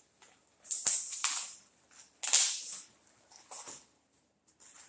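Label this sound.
packaging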